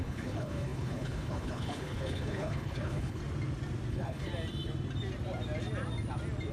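Several people talking in the background over a steady low rumble. No one voice stands out.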